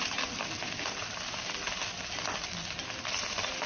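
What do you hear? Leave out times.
Kimchi fried rice sizzling in a wok over high heat while a metal spatula stirs and turns it, with frequent scrapes and taps against the pan.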